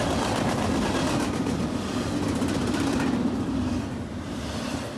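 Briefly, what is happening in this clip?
Double-stack intermodal freight cars rolling past close by, the steel wheels clicking over rail joints in a steady clickety-clack.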